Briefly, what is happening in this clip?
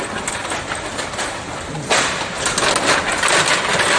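Stiga Play Off 21 table hockey game in play: a continuous, irregular clatter of clicks and knocks as the control rods are pushed, pulled and twisted and the plastic players strike the puck and each other.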